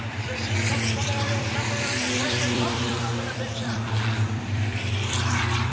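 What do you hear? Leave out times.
A pack of short-track stock cars racing, their engines droning steadily. Cars pass close several times with rising and falling sweeps.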